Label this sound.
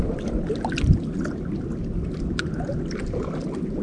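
wind and water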